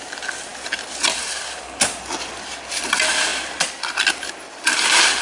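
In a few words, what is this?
spade digging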